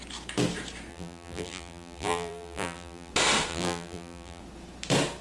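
Handheld Creative Memories spider craft punch being set on black cardstock and pressed through it: four separate plastic knocks and clunks, the loudest and longest about three seconds in.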